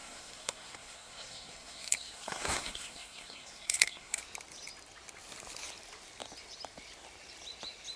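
A brief splash about two seconds in as a small released chub drops back into the river, with faint birdsong and a couple of sharp clicks around it.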